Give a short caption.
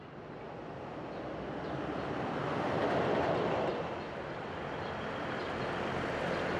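Street traffic fading in.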